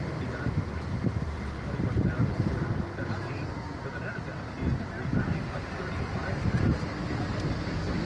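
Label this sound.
traffic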